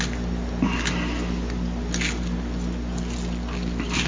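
Fillet knife and fingers working a fillet off a panfish's ribs: a few soft, wet squishes and small cutting clicks, over a steady low hum.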